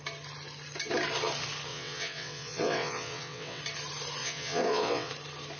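Sliced onions and ginger-garlic paste sizzling in hot mustard oil in an aluminium pressure cooker, stirred with a metal spatula that scrapes across the pot in a few separate strokes. This is the stage where the ginger-garlic paste is fried into the browned onions.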